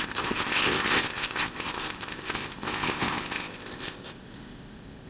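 Packaging crinkling and rustling as it is handled and opened, in irregular bursts that stop about four seconds in.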